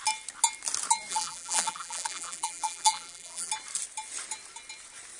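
A bell on a cow's neck clinking irregularly, a few short rings a second, as the animal moves while eating, with faint crackling clicks alongside.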